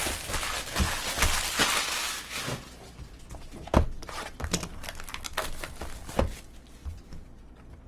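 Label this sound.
card pack wrapper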